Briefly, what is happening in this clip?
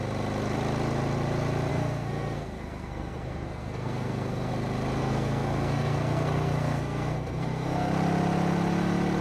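KTM 1290 Super Duke R's V-twin engine under hard riding, revving up through the gears and dropping back off the throttle again and again, its pitch rising and falling with each pull.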